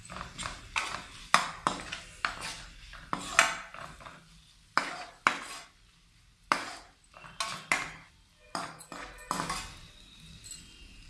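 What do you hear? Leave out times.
Steel ladle scraping and knocking against a frying pan as diced potatoes are stirred in hot oil, with a light sizzle underneath.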